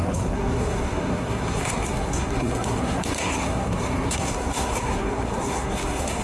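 A knife cutting a lemon: several faint, sharp taps spaced a second or more apart.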